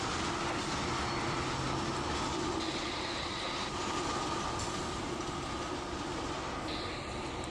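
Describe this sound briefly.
Freight train's tank cars rolling past on the rails: a steady rumble of steel wheels on track with a faint held ringing tone, slowly getting quieter.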